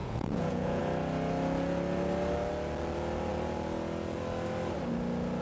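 A restored 1967 Ford Mustang's V8, breathing through a 2.5-inch Magnaflow stainless dual exhaust with a cross pipe, accelerating hard under full throttle from about 40 to 80 mph, heard inside the cabin with the windows up. The engine note climbs steadily for about four seconds. It drops as the automatic transmission upshifts about four and a half seconds in, then holds before easing off near the end.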